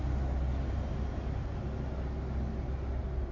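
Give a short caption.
Street traffic: a steady low engine drone with a minibus driving past close by.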